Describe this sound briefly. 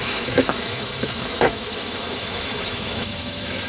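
Steady faint outdoor hiss.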